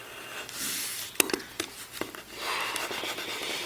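Pencil scratching on paper in shading strokes, with a few light ticks in between.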